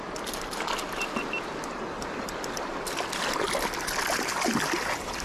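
Fast creek water rushing, with a hooked rainbow trout splashing and thrashing at the surface, most heavily from about three to five seconds in.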